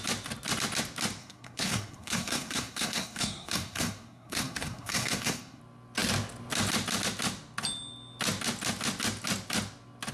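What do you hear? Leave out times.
1970 Smith Corona Coronet Super 12 electric typewriter typing in quick runs of sharp key strikes with short pauses between words and lines, over the steady hum of its running motor.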